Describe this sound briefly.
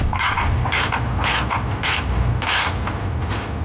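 Hand ratchet wrench backing off a 14 mm pinch nut on an exhaust flange stud where the catalytic converter meets the Y-pipe.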